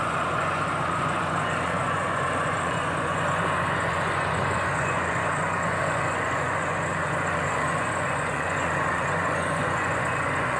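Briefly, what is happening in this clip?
Truck-mounted borewell drilling rig running steadily under load: engine and air compressor running while the down-the-hole hammer drills, compressed air blasting water and cuttings out of the hole.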